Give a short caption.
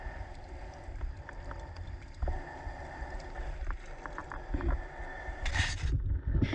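Small Mercury 9.9 outboard motor running on a jon boat, mixed with wind buffeting the microphone and water splashing against the hull.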